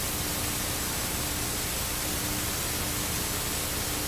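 Analog television static: a steady, even hiss with a faint low hum beneath it, starting abruptly.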